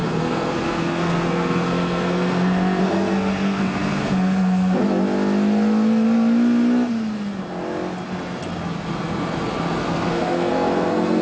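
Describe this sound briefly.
BMW M3 E30's four-cylinder DTM race engine heard from inside the cabin at track speed.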